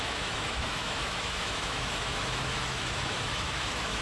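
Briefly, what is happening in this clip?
Lake fountain jets splashing down onto the water, a steady rain-like hiss.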